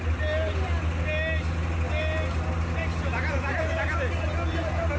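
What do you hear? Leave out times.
Diesel engine of a tracked hydraulic excavator running with a steady deep drone as the machine creeps forward.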